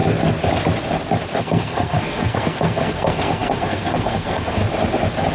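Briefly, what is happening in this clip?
Hand rolling a coil of air-drying clay back and forth on a wooden board: soft rubbing with irregular light taps and knocks.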